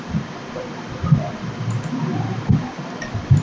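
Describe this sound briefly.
A few faint, dull computer mouse clicks at irregular intervals.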